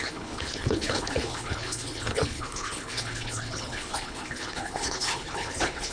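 Spoon working through thick sambal terasi in a cobek mortar: scattered wet clicks and scrapes of the spoon against the bowl.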